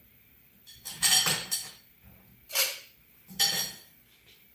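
Ice cubes dropped into a tall drinking glass, several sharp clinks of ice on glass about a second apart.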